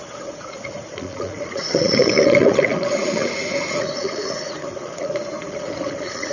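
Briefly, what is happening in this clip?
Scuba diver breathing through a regulator underwater.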